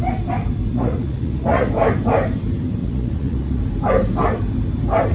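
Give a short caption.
Border collie giving short yips and whines in several quick clusters, over a steady low rumble.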